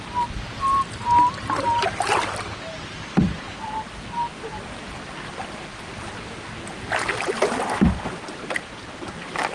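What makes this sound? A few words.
canoe hull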